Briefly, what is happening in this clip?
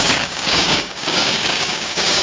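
Hydrogen peroxide steam rocket engine with a plaster-lined catalyst chamber venting steam. It starts as a loud steady hiss.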